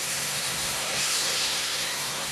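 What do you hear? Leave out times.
A wet vac runs steadily, sucking water through a shower pump's supply pipework to flush out debris and air before the isolation valves are opened.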